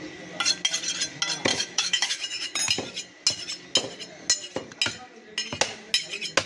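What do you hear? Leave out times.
Butcher's large knife cutting and chopping beef on a log chopping block: a quick, irregular run of sharp knocks and metallic clinks.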